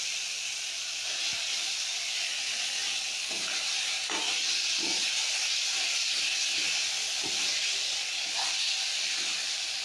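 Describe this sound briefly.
Onion-tomato masala frying in oil in a kadhai, sizzling steadily.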